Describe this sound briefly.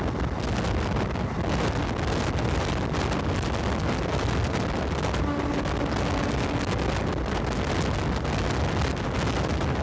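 Steady loud rush of an Indian passenger train running at speed, heard from an open coach door, with wind buffeting the microphone.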